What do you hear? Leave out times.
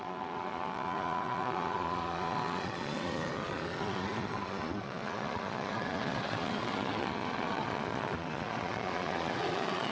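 Lorries driving past one after another with their engines running, and truck horns sounding several times.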